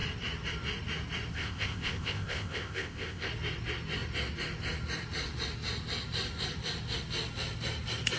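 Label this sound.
model train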